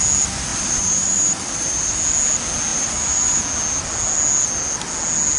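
High, thin insect trill, coming in pulses about half a second long with short gaps between them, over a low steady rumble.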